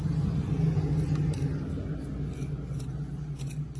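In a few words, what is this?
tool scraping soil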